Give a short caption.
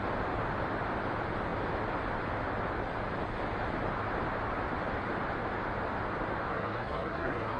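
Single-engine light aircraft in cruise: engine and propeller running steadily with a low hum, under heavy wind rush on the outside-mounted microphone.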